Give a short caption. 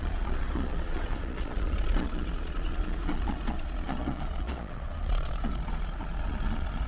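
Fiat-Allis 8D crawler bulldozer's diesel engine running under load as the machine climbs onto a trailer, with repeated clanks and knocks from its steel tracks and the ramps.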